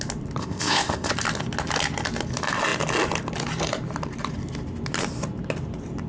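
Foil wrapper of a Pokémon TCG booster pack being torn open and crinkled by hand: a burst of tearing and crackling about a second in, more crinkling over the next few seconds, then only a few scattered crackles.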